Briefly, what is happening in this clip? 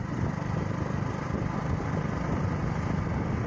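Motorcycle running steadily at cruising speed along a wet road, with a low, even rumble of engine, wind and tyre noise.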